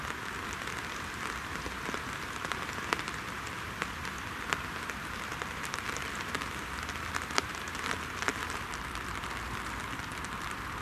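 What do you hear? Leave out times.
Steady rain falling on lake water: an even hiss with scattered sharper ticks of single drops.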